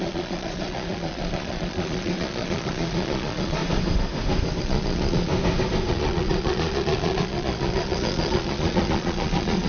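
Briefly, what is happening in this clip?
Heavy freight steam locomotive working hard up a gradient.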